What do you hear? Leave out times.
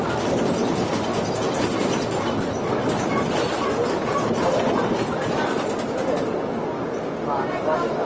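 Cabin noise of a King Long KLQ6116G city bus under way: the engine and road noise run steadily, with many small rattles and clicks from the body and fittings.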